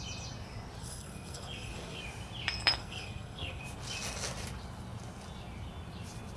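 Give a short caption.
Quartzite hammerstone striking a stone preform in hard-hammer flintknapping, detaching flakes: about fifteen sharp knocks and clinks at irregular intervals.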